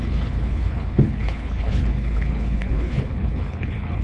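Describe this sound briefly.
A boat's engine running steadily, with water and wind noise around the hull and a few short sharp knocks.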